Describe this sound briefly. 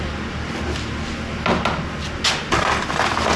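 Small parts and the packaging of a carburetor rebuild kit being handled.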